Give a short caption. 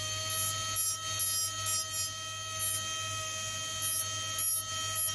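Jeweller's rotary handpiece hand-cutting a design into gold chain links.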